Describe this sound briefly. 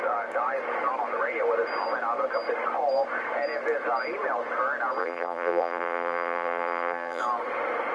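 A distant amateur operator's voice received on single sideband through a Kenwood TS-450S transceiver's speaker. The speech is thin and confined to the mid-range, with a steady low hum under it.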